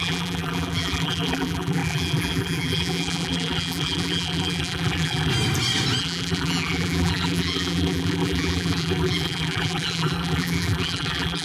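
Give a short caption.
Many short, high chirps and squeaks, scattered irregularly, over a steady outdoor background.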